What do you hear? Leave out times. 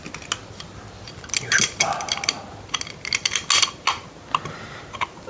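Light clicks and small knocks of a Comandante hand coffee grinder's metal parts and body being handled and fitted together during reassembly, irregularly spaced.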